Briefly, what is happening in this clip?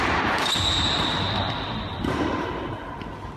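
Badminton doubles rally: sharp racket strikes on the shuttlecock, four in all, each echoing in the large hall.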